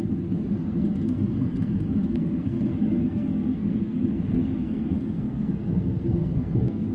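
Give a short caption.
Steady low rumble of an airliner's engines and cabin as it taxis after landing, heard from inside the cabin.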